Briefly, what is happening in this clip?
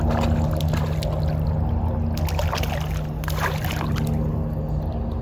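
A hooked rainbow trout splashing and thrashing at the surface of the pond as it is reeled in.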